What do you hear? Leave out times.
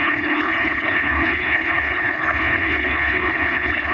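Tractor engine running steadily under load, towing loaded pull-type earth scrapers, with a constant loud drone and no change in pitch.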